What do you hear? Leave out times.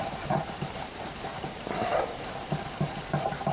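A solvent-dampened wipe rubbed back and forth over a car's painted bumper, taking off excess scratch-filler putty.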